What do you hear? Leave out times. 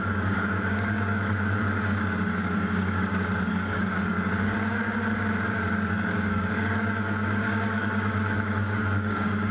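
DJI Phantom quadcopter's motors and propellers humming steadily, heard close up from the camera it carries.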